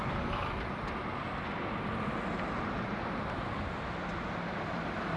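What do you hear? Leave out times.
Articulated lorries, a tanker and a tractor unit with an empty low-loader trailer, driving past with their diesel engines running and tyres on the road: a steady rumble of heavy traffic.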